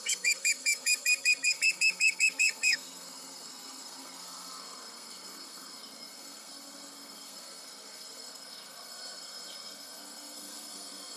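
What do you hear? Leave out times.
Osprey alarm calls.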